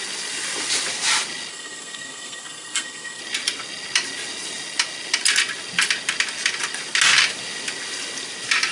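Small plastic parts of a car instrument cluster being handled and fitted back together: scattered light clicks and taps, with one louder click about six and a half seconds in.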